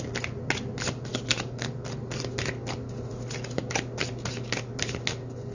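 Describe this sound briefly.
Tarot deck being shuffled by hand.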